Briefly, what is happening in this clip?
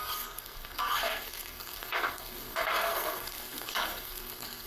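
Steel spatulas scraping and tapping irregularly on a flat-top griddle as they turn and chop sliced steak, peppers and onions into melting provolone. Under them, the steady sizzle of the meat frying on the hot steel.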